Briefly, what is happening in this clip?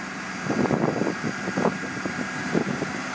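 Diesel engines of a Caterpillar Challenger 45 crawler tractor and a pull-type cement spreader running steadily as the rig passes.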